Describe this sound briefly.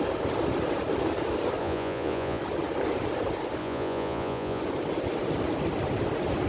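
Sea surf.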